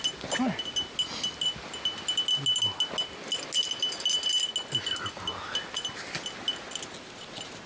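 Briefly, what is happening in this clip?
Metal tags on a German Shepherd's collar and harness jingling in quick, irregular clinks as the dog moves about and is handled, with a few short whines from the dog.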